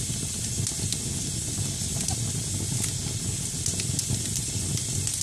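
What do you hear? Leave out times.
Damp firewood burning in a fireplace: a steady hiss from moisture boiling out of the logs.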